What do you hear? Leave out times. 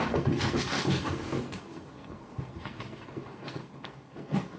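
Cat jumping onto and moving about a wooden tabletop.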